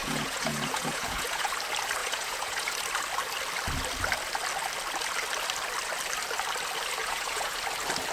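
A small creek running: a steady rush of flowing water, with a few soft low thumps.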